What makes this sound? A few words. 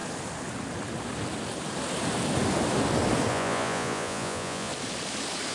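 water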